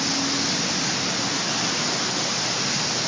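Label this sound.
floodwater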